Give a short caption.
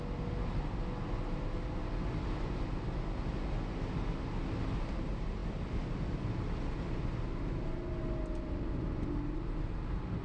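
Audi RS3 R's 2.5-litre turbocharged five-cylinder engine running at a steady cruise under heavy road and wind noise, heard from inside the cabin; the engine pitch drifts only gently.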